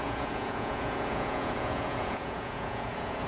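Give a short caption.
Freshly rebuilt carbureted inboard boat engine running steadily just after a cold start. The carburetor has no choke.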